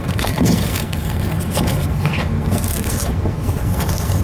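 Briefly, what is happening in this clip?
Cardboard bicycle shipping box being opened and handled: scattered scrapes and knocks.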